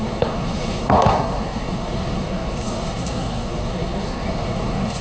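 Kitchen containers and utensils being handled on a countertop: a light click, then a louder knock a little after a second in, over a steady room hum.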